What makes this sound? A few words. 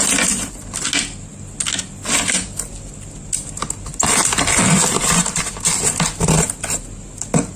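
crushed ice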